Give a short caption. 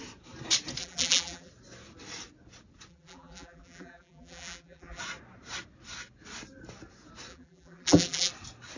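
Fingertips rubbing white paint along the edges of a small wooden box: a quiet, irregular run of short scuffing strokes as the paint is smoothed and the box is handled.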